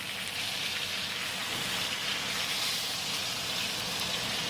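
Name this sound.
frying pan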